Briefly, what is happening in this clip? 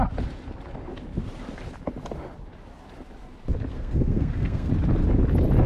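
Wind buffeting the camera microphone while a mountain bike rolls along a narrow dirt singletrack through close brush.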